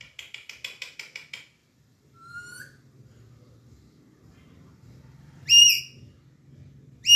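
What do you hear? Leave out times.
Alexandrine parakeet whistling: a few short rising whistles, a quick run of clicks.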